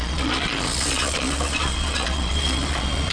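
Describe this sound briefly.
Hitachi wheeled excavator's diesel engine running with a steady low rumble. Gravel crunches and clatters repeatedly under the machine.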